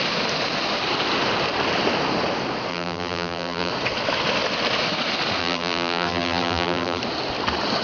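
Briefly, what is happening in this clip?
Small sea waves washing in and draining over a shallow rock shelf, a steady hiss of surf that swells and eases.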